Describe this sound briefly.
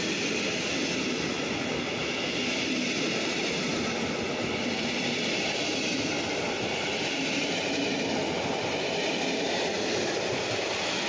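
Electric locomotive and its train of passenger coaches passing close: the sound builds as the locomotive draws near.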